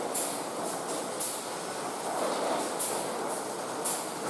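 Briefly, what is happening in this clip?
Lumber stacker machinery running: chain conveyors and transfer decks carrying 2-inch boards.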